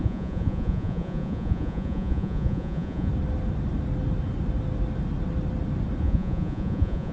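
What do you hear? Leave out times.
Airliner cabin noise: a steady, deep rumble of engines and rushing air.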